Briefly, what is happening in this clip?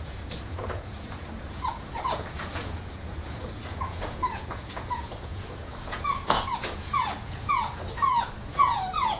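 English Mastiff puppies whimpering: short, high whines that fall in pitch.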